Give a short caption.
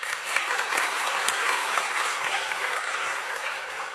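Audience applauding.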